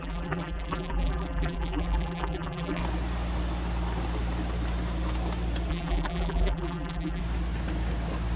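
Engine of a 7¼-inch gauge diesel-outline miniature locomotive running steadily as it hauls the ride-on passenger train, with scattered light clicks over it.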